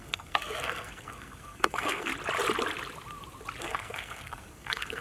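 Shallow muddy water splashing and sloshing in irregular bursts as a person wades and gropes through it with bare hands, with a few sharp clicks.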